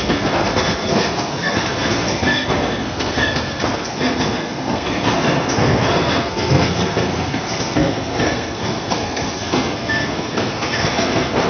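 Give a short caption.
Steel roller conveyors running on a packing line: a steady rattling clatter of rollers and cartons, with many small clicks and knocks over a constant machine din.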